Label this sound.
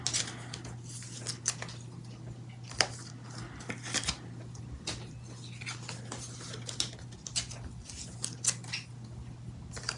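card packs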